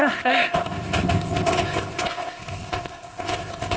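Mountain bike rattling down stone steps, with repeated knocks as it drops over each step. A short vocal shout comes at the very start.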